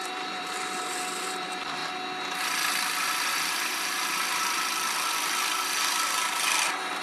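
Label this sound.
drill press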